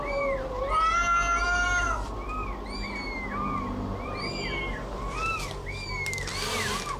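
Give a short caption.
Black cat meowing loudly: several long calls that fall in pitch.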